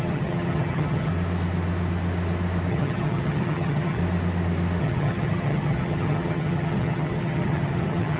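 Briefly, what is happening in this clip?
Steady low mechanical hum from a MARC bilevel commuter train standing at the platform.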